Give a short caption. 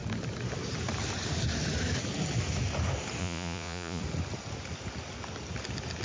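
Rain and traffic ambience on a wet city street, with steady wind noise on the microphone and scattered clicks.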